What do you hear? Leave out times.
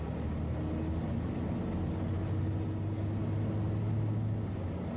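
Volvo D7C six-cylinder diesel engine of a Volvo B7TL double-decker bus, with its ZF Ecomat automatic gearbox, heard from inside the passenger saloon as the bus drives.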